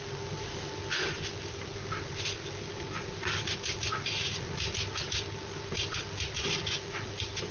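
Spoon tipping and spreading a salt curing mix over salmon in a plastic container: a few scattered scrapes, a sharp click about three and a half seconds in, then a quick run of short scraping strokes as the salt is smoothed flat to cover the fish completely.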